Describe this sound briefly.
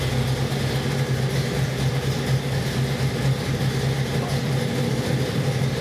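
Pontiac 461 cubic-inch stroker V8 running on an engine dynamometer: it holds steady at a fast idle around 1,800 rpm.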